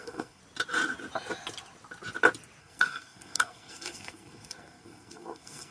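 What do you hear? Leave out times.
Metal plates clinking and scraping in short, irregular taps as rice is eaten from them by hand, some taps leaving a brief ring.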